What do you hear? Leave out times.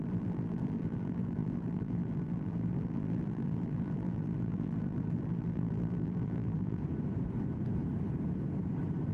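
Steady cabin noise of a Boeing 737-800 taxiing on the ground: a low, even hum from its CFM56 engines at idle and the rolling airframe, with a faint steady whine above it.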